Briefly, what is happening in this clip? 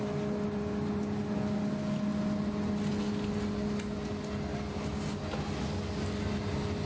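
Göteborg M31 tram pulling away from a stop, heard from inside the car.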